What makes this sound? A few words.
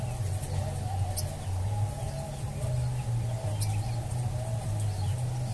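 songbird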